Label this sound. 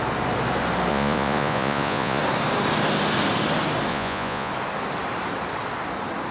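airport noise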